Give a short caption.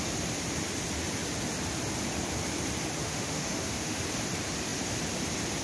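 Loud, steady rush of river water cascading over boulders in a small waterfall, heard at close range.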